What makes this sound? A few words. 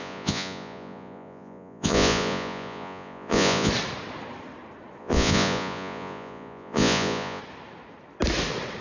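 fireworks cake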